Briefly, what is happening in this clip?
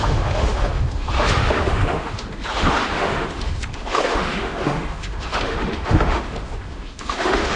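Canoe paddle strokes.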